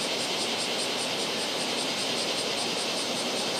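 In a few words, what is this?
insect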